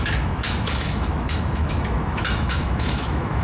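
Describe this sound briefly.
Torque wrench ratcheting in irregular runs of clicks as the new stock torque-to-yield cylinder head bolts on a GM LY5 5.3 L V8 are run down to the first torque step of 22 foot-pounds.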